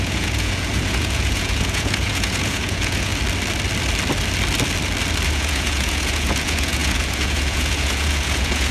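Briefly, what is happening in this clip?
Rain falling on a car's roof and windshield, heard from inside the cabin as a steady hiss, over the low hum of the car driving on the wet road.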